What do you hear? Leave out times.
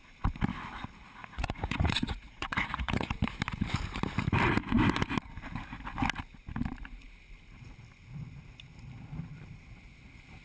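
Footsteps crunching on loose stones and gravel, with wind on a body-worn camera's microphone.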